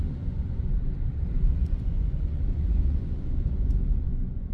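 Steady low rumble of engine and tyre noise inside a moving car's cabin, beginning to fade near the end.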